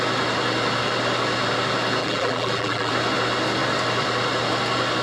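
Burke horizontal milling machine running under power: its electric motor and V-belts drive the repaired Lima four-speed gearbox in fourth gear, turning the spindle with a steady hum and whir.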